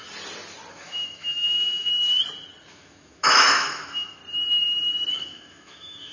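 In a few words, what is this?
lovebird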